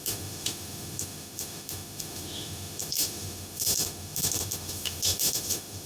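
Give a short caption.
Mustard seeds popping in hot oil in a pressure cooker.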